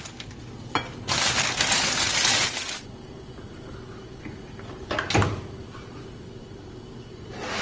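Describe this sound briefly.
Kitchen handling sounds: scattered sharp clinks and knocks of a metal oven rack and oven door being handled.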